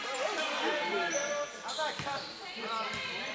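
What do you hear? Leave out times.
Basketball bouncing on a hardwood gym floor: a handful of separate, irregular bounces, under continuous indistinct voices of players and spectators talking and calling out, echoing in the hall.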